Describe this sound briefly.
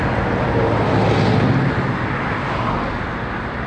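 A diesel-hauled train passing.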